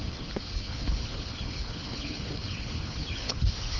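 Steady outdoor background noise at a pond's edge, with a couple of faint clicks and no voices.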